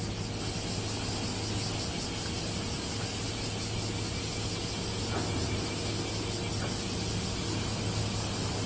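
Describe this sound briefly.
Large car carrier passing close: a steady low hum of its machinery under a constant broad hiss.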